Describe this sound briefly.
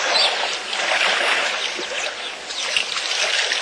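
Elephants wading and splashing in shallow muddy water, a continuous irregular sloshing and trickling of water.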